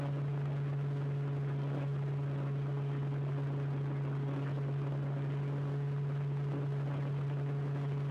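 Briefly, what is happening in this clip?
Brushless electric motor and propeller of a radio-controlled model Cessna 182 in flight, heard very loud from a phone taped to the airframe, running at a steady high pitch.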